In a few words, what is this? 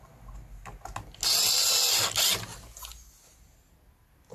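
electric screwdriver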